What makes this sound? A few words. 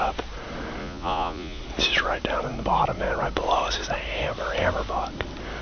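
whispering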